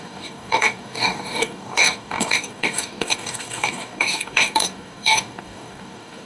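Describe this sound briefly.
A metal fork scraping and clinking against a ceramic bowl as a soft butter-and-spice mixture is scraped out of it.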